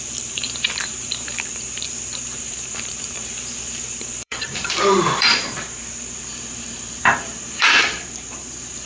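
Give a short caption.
A fork clinking and scraping against a plate.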